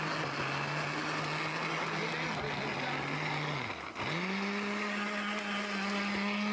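Countertop blender grinding soaked dried chillies, garlic, onion, ginger and tomato with a little water into a sambal chilli paste. The motor runs steadily, stops about three and a half seconds in, then starts again at a higher pitch and winds down near the end.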